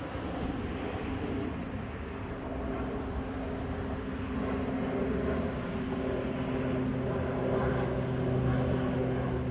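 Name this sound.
engine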